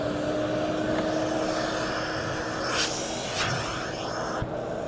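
Vacuum motor of a portable carpet spotter/extractor running, a steady whining hum with a rush of suction air. There are two brief louder whooshes of air about three seconds in as the clear hand tool is worked on the carpet, and a small knock near the end.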